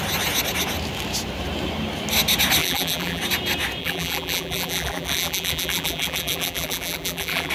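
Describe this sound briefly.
Light blue colour pencil shading on paper in quick back-and-forth strokes, a faint continuous scratching that pauses briefly a couple of times.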